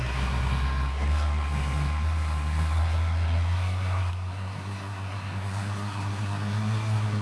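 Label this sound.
truck engine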